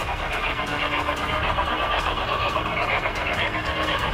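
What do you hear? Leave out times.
HO-scale MTH Norfolk & Western J Class model steam locomotive running, its ProtoSound 3.0 sound system giving rapid steam chuffing that grows louder as the train passes.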